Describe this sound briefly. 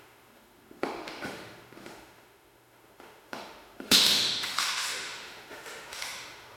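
Sharp plastic knocks and clicks from a small RJ45 wall socket being worked with a screwdriver and pressed into place by hand.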